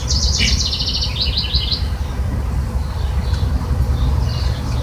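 A bird sings a fast trill of repeated high notes, ending about two seconds in, with a few faint chirps after. Underneath is a steady low rumble.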